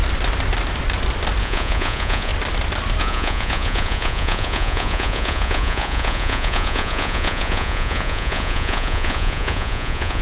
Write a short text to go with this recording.
wind in plastic windmill, tree crowns, camping ambience